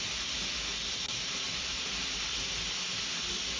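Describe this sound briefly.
MIG (wire-feed) welding arc sizzling steadily as a bead is laid on a steel motor mount.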